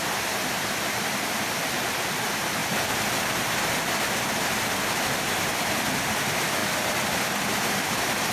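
Waterfall plunging into a rock pool: a steady rush of falling water, stepping up a little louder about two and a half seconds in.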